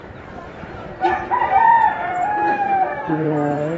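A rooster crowing once, starting about a second in: one long pitched call that holds steady and then drops lower at the end.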